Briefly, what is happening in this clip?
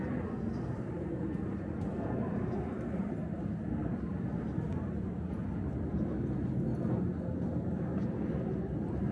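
Town street ambience heard while walking: a steady low rumble with voices of people nearby.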